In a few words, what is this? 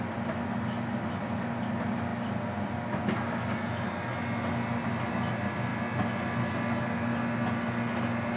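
soft serve machine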